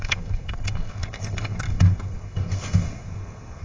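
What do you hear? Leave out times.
A metal spoon clinking and scraping against a saucepan while stirring coconut milk into curry paste, with repeated small knocks.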